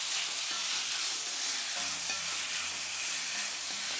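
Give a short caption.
Sliced ivy gourd and green chillies sizzling steadily in hot oil in a kadai while a wooden spatula stirs them, with occasional light scrapes and taps of the spatula against the pan, as the salt is mixed in.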